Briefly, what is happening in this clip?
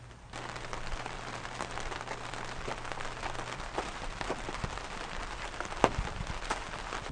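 Rain falling steadily on a tent's clear window panel: a dense hiss of drops with many individual sharp ticks as they strike.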